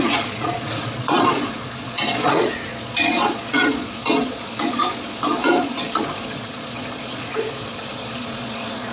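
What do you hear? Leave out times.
Chicken and whole green chillies frying in a metal pot, a steady low sizzle.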